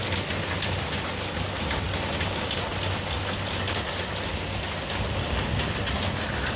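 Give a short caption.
Heavy rain pouring steadily in a thunderstorm.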